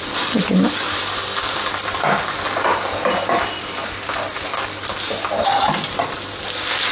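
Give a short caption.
Beaten egg frying in an oiled flat pan, a steady sizzle.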